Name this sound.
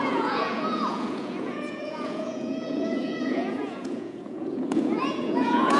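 children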